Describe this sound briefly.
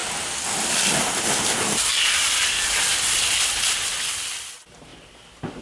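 Dry concrete mix sliding and pouring out of a tipped plastic wheelbarrow.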